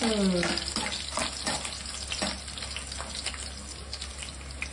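Garlic cloves and dried red chillies frying in hot oil in a kadai for a tempering: a steady sizzle with scattered sharp crackles and pops, busiest in the first half.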